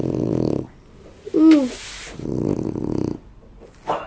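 A dog growling in two low, rough spells, with a short falling whine-like call and a brief rustle between them.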